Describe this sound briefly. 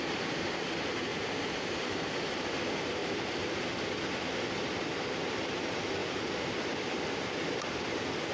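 Steady rushing of a creek flowing over rocks.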